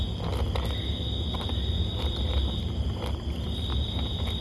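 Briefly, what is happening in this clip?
Cat crunching dry kibble, with many short sharp crunches scattered irregularly, over a steady low rumble.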